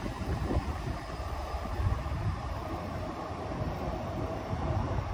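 Electric commuter trains running past on the many parallel tracks: a steady rumble and rush of wheels and cars, with wind buffeting the microphone. A faint steady whine joins about three and a half seconds in.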